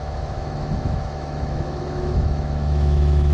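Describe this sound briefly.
Compact excavator's diesel engine running under hydraulic load while the machine lifts with its bucket.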